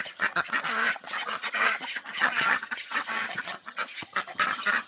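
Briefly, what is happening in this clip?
A flock of domestic ducks quacking loudly and continuously, many birds calling over one another.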